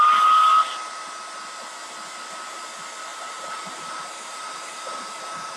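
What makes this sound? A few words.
heat tool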